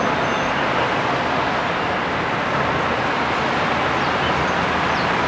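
Steady dockside din of a ro-ro ferry unloading: lorries driving off the stern ramp onto the quay, with a few faint bird chirps near the end.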